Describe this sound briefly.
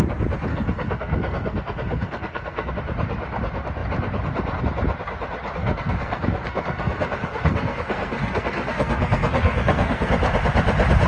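Isle of Man Railway Beyer Peacock 2-4-0T steam tank engine working a train of coaches past.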